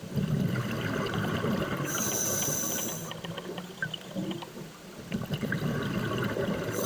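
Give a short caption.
Scuba diver breathing through a regulator, recorded underwater through the camera housing.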